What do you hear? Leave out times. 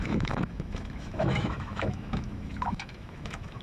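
Water slapping against the hull and bamboo outriggers of a small fishing boat, with a steady low rumble underneath and scattered sharp knocks.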